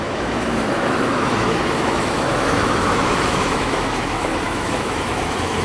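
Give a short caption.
Road traffic passing close by.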